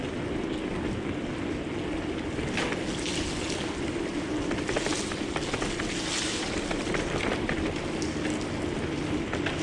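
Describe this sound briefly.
Bicycle riding along a trail inside a tunnel.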